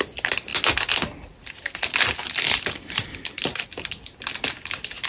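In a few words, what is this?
plastic wrap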